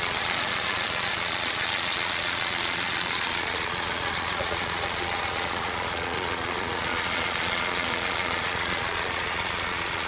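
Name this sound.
tractor engine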